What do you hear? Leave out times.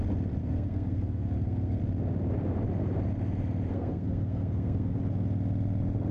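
Motorcycle engine running steadily at cruising speed, heard from the bike carrying the camera, a constant low drone.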